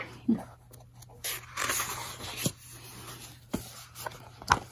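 Paper pages of a hardcover book being turned and handled: rustling with a few light clicks and taps.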